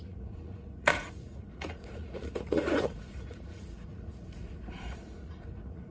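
A canvas purse being handled and turned over by hand: a sharp click about a second in, then the fabric rustling for about a second, and a fainter rustle later, over a steady low hum.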